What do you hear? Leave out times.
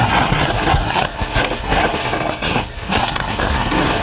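Clear plastic wrapping crinkling and rustling as a fabric dog-agility tunnel is handled, a continuous crackle full of sharp crackles.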